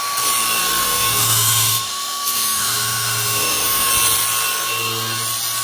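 Cordless DeWalt angle grinder running with a steady high whine, its Diablo flap disc grinding the edge of a steel lawn mower blade with a harsh hiss that swells and eases as the disc works along the edge.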